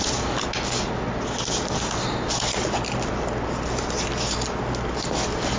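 Paper cutouts being handled and glued into a notebook: a glue stick rubbing on paper and paper rustling, with a handful of sharp light clicks and taps, most of them in the first three seconds.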